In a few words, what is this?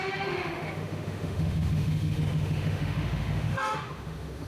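car engine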